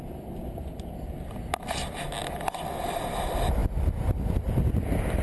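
Low road and wind rumble from a moving car picked up by an action camera's microphone, growing louder about two thirds of the way through as the car speeds up, with a few sharp knocks.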